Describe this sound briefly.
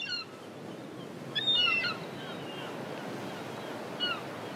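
Surf washing steadily on a shore.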